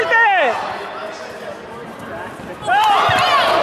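Several voices shouting during a taekwondo sparring bout, loud at the start and again from about three seconds in, with a quieter stretch between. A single thump comes shortly after the second burst of shouting begins.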